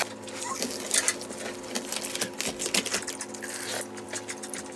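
Close-up eating sounds: an irregular string of small clicks, smacks and crunches from chewing and utensils, over a faint steady hum.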